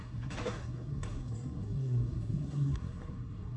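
Kitchen knife slicing a tomato on a wooden cutting board: a few soft cuts and taps of the blade on the board, with one sharp knock about two and a half seconds in, over a steady low hum.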